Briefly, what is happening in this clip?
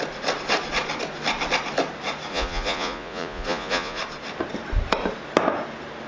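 Table saw running steadily with a crosscut sled, its tone shifting abruptly a few times.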